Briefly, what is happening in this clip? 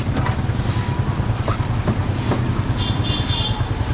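A motor vehicle engine running close by, a steady rapid low putter.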